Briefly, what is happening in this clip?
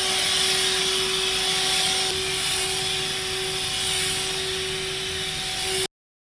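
Motorized backpack disinfectant sprayer running, a steady hiss of mist from the nozzle over a constant motor whine.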